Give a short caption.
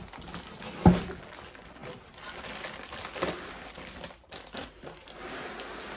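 Plastic wrapping crinkling and rustling as hands grip and turn the wrapped inverter in its box, with two sharp knocks.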